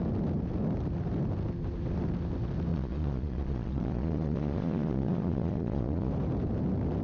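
Wind rushing over the microphone at high speed, over the steady drone of a KTM RC 200's single-cylinder engine held at the top of its rev range.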